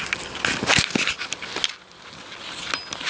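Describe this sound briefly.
Footsteps through overgrown undergrowth, with twigs and dry vegetation cracking and crackling underfoot in irregular sharp snaps.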